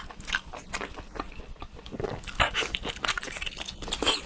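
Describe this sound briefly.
Close-miked wet chewing and biting of whole cooked octopus, with dense small clicks throughout.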